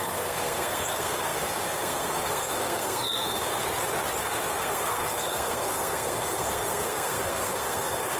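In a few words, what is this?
bird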